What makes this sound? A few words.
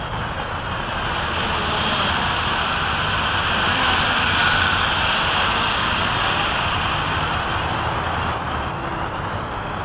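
drone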